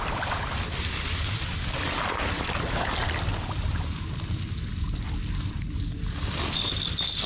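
Rice stalks rustling and shallow paddy water sloshing and trickling as someone wades and reaches into the mud, over a steady low rumble. About six and a half seconds in, louder handling noise and a high, steady ringing tone start.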